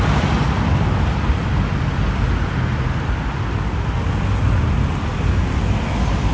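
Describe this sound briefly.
Street traffic.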